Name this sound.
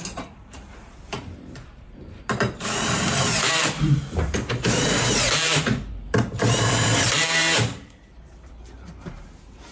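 power drill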